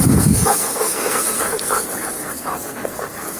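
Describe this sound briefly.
Several German Shepherd dogs panting as they run through long grass, with the grass rustling around them.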